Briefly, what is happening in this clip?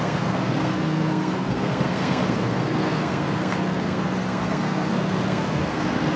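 The 1982 tugboat Michigan's diesel engines give a steady low drone as the tug pushes its barge past, under a loud rush of wind and choppy water.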